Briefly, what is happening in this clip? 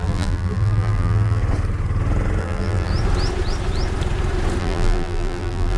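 Tuk-tuk (auto-rickshaw) engine running with a steady low rumble.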